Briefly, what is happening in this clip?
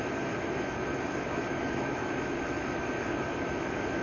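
Meitetsu 6500 series electric train running, heard aboard motor car Mo 6461: a steady rumble of traction motors and wheels on rail.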